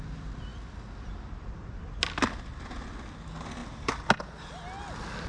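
Skateboard wheels rolling on concrete with a steady low rumble, broken by two pairs of sharp wooden clacks, about two seconds in and again about four seconds in, as the board pops onto a low concrete ledge, grinds it and lands back on the ground.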